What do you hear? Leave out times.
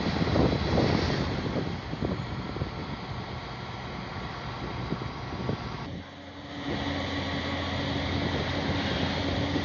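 Hitachi excavator's diesel engine running steadily.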